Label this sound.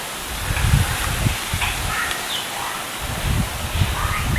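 outdoor ambience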